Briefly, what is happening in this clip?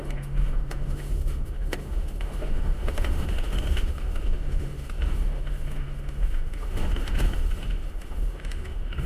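Jeep Wrangler driving off-road: a steady low engine drone over a heavy rumble, with frequent short knocks and rattles.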